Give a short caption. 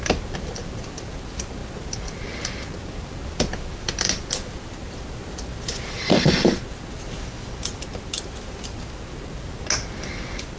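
Lock pick and tension wrench working in the pin-tumbler cylinder of a solid-brass American padlock.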